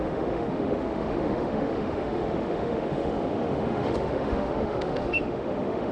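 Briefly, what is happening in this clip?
Steady rush of a mountain river's current flowing around the wading angler.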